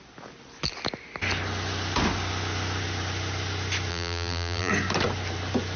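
A car door latch clicks open, the low steady hum of the car's idling engine comes in with it, and the door shuts with a loud thud a moment later; a few light knocks follow inside the cabin over the steady idle.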